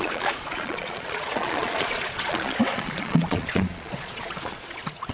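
Water rushing and splashing around a canoe being paddled slowly through moving current, with a few low knocks about two and a half to three and a half seconds in.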